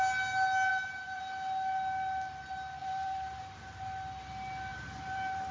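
Outdoor tornado warning siren wailing on one steady pitch. Its loudness rises and falls as it sounds.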